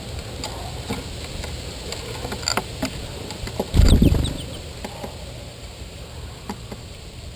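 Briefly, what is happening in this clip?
Small birds feeding on a wooden tray of sunflower seeds right at the microphone: light taps and clicks of seeds and feet on the board.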